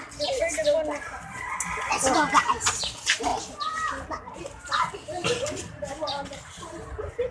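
Indistinct voices of several people talking, with chickens and a rooster heard in the background.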